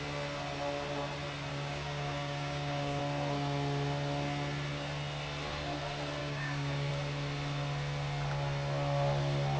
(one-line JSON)
{"title": "Athens, Acropolis - sand leveling", "date": "2015-11-06 11:52:00", "description": "workers doing some work inside of Erechtheion - putting a patch of sand on the building floor and leveling it with a machine. (sony d50)", "latitude": "37.97", "longitude": "23.73", "altitude": "129", "timezone": "Europe/Athens"}